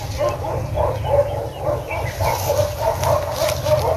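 Animal calls: many short notes repeated quickly and continuously, over a low rumble.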